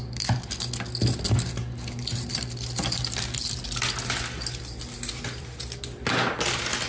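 Light clicks and clinks of stiff wires and small metal parts being handled, with a short louder rustling burst about six seconds in, over a steady low hum.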